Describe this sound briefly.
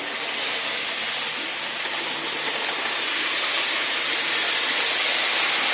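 Hornby TT:120 model train running on the layout's track.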